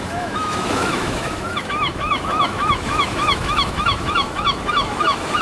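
Seagulls calling in a quick series of short squawks, about four a second, starting about one and a half seconds in, over a faint background hiss.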